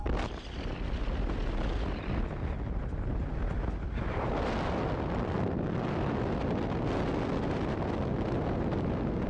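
Wind rushing over the microphone of a camera mounted on the roof of a moving car, a steady noise with a low rumble, growing louder about three and a half seconds in.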